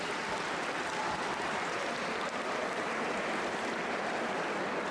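Audience applauding steadily in a large gymnasium hall.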